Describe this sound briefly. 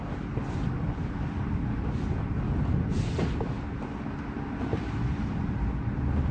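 Low road and tyre rumble inside a Tesla's cabin as the electric car drives slowly, with a few brief hissy noises.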